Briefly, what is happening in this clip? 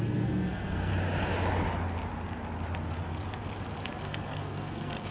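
Road traffic heard from a moving e-bike: passing cars' engines humming and tyres rushing, with wind noise on the microphone.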